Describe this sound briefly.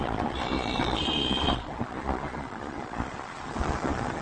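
Busy road traffic heard from a moving two-wheeler.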